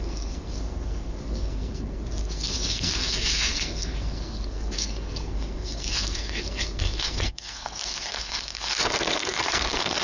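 Plastic wrap crinkling and rustling as it is folded around a block of puff pastry dough, the loudest part in the last few seconds before it stops suddenly. Before that, softer rustling and a few light taps as the pastry sheet is handled and folded.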